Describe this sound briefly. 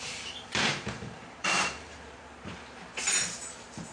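Kitchen knocks and clatters as a dinner plate is fetched and set on a gas stovetop, likely including a cupboard door.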